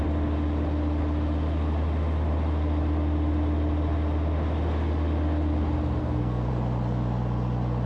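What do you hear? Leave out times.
Diesel engine of a 1984 Peterbilt 362 cabover truck running steadily at highway speed, a steady low drone over wind and road noise.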